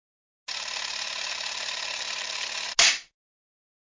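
A steady hiss starts suddenly and runs for about two seconds. It is cut off by one loud, sharp knock that dies away quickly, followed by silence.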